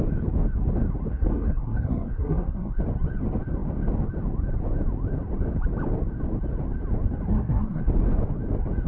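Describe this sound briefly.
Emergency siren sounding a fast repeating warble.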